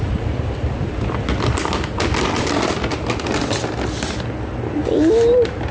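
Plastic bag of Pedigree Focus dry dog food crinkling and rustling as it is opened and handled, with the hard kibble inside rattling in a run of quick clicks. Near the end comes a short vocal sound that slides up in pitch.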